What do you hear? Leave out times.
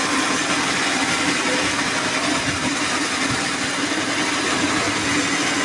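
Sawmill saw cutting acacia wood, a loud steady mechanical noise.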